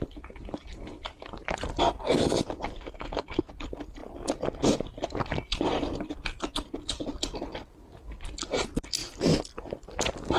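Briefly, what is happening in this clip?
Close-miked eating: chewing, biting and slurping of wide flat noodles and meat in a spicy sauce, a dense, irregular run of wet mouth sounds.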